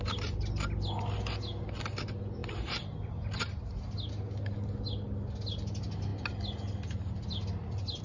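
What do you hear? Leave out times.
Repeated short scrapes and clicks of a knife shaving green cherry wood during spoon carving, with bird chirps over a steady low hum.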